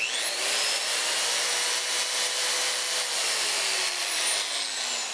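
Electric rotary polisher switched on: its motor whine rises in pitch as it spins up to full speed over about a second, runs steadily, then winds down with falling pitch after being switched off a little past two and a half seconds in. Its spin-up to full RPM is slower than a small 4-inch grinder's.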